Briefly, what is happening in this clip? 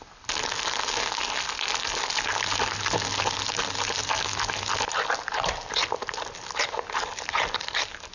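Wire whisk beating eggs into flour in a glass bowl.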